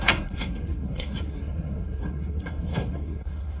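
Vehicle engine idling with a steady low pulsing rumble, broken by a few sharp metallic knocks and clanks, the loudest about a quarter second in.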